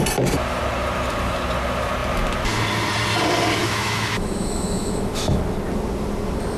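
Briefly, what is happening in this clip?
Plywood pieces being handled and rubbed on a work surface.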